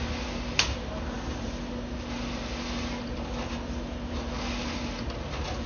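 Steady low electrical hum with a faint constant tone, and one sharp click about half a second in.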